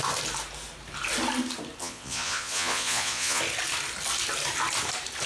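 Water splashing irregularly in a bathtub as a puppy is washed by hand.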